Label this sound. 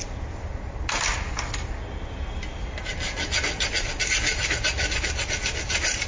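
file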